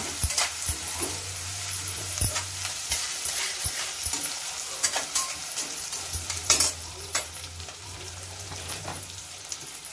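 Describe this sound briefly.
Sliced vegetables sizzling in hot oil in a steel kadhai, with a slotted metal spoon clinking and scraping against the pan as they are stirred.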